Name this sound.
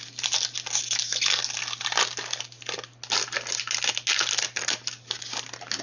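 packaging wrapper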